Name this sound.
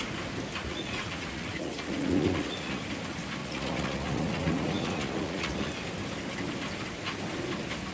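rain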